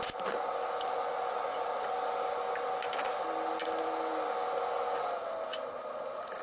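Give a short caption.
A few clicks and knocks.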